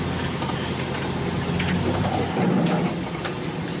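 1969 International Harvester 1300 one-ton truck driving, heard from inside the cab: the engine runs with a steady low hum and road noise. About two and a half seconds in, the low hum drops away, followed by a brief rumble and a few light clicks.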